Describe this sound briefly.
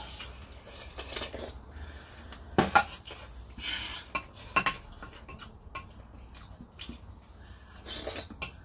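Chopsticks tapping and clinking against plates and a frying pan during a meal, in scattered light clicks.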